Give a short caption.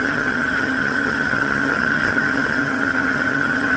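Jet ski engine running steadily under way over a continuous rush of noise.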